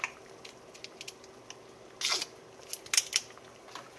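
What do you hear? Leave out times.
Chef's knife slicing through a leek onto a wooden cutting board.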